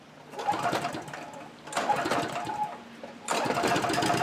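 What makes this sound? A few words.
lawn mower engine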